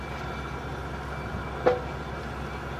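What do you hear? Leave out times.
Steady drone of construction-site machinery engines running.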